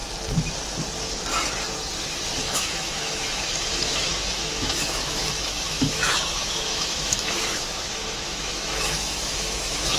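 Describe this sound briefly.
Collard greens, beef and sliced chili peppers sizzling steadily in a pot as the last of the cooking liquid cooks off. Occasional clicks of a utensil against the pot come through as the food is stirred.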